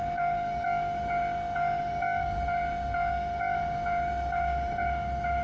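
Japanese railway level-crossing warning bell ringing, a steady clanging tone struck about twice a second, signalling that the barriers are down for an approaching train.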